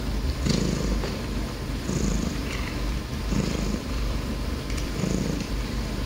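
Russian blue cat purring softly, in swells that come about every one and a half seconds with its breathing.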